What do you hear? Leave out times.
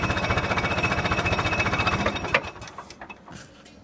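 International Harvester D-239 diesel engine in a TD-7E crawler running steadily with rapid, even firing pulses.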